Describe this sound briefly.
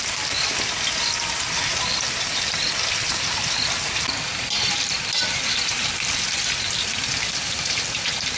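Chicken popcorn pieces deep-frying in hot oil.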